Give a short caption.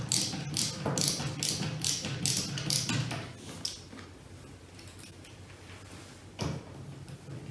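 Hand screwdriver turning a screw into a flat-pack drawer panel.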